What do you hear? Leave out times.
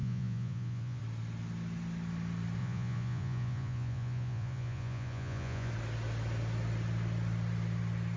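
Cabin drone of a Cessna 310Q's twin six-cylinder Continental engines and propellers in cruise, heard inside the cockpit.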